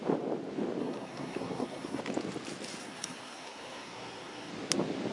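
Footsteps rustling and crunching through dry fallen leaves and twigs, uneven, with a louder crunch near the end, over wind noise on the microphone.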